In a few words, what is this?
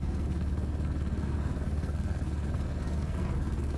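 boat engine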